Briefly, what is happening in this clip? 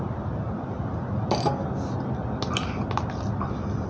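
Eating at a table.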